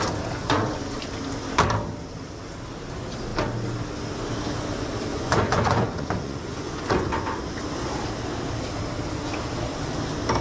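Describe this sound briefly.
Plates, pots and pans knocking and clinking as they are washed.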